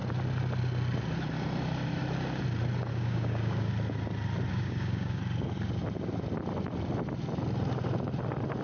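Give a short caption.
Motorcycle engine running steadily while riding along, its pitch dipping and rising again a few times as the throttle changes.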